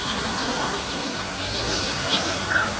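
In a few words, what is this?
birds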